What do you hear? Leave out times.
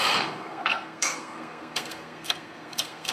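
Irregular series of sharp metal clanks and knocks from a hydraulic shop press in use: the driveshaft yoke and socket shifting on the steel press bed and the bottle-jack pump handle being worked to press a U-joint cap.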